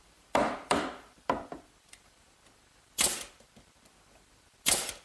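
A mallet knocks three times on a wooden frame, seating its half-lapped cross members. Then a pneumatic nail gun fires twice, about a second and a half apart.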